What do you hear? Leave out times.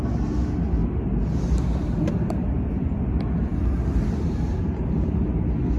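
Steady low rumble of background noise.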